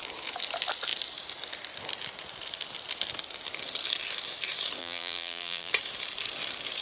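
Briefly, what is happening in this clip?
Stir-fry sizzling in a stainless steel pan over a small wood-burning stove.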